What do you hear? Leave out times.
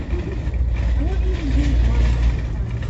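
Shopping cart rolling across a hard store floor with a steady low rumble. Other people talk in the background.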